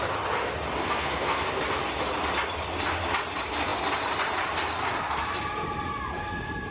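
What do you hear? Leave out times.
Big Thunder Mountain Railroad mine-train roller coaster running on its track through the cave tunnel with a steady rattling clatter and low rumble.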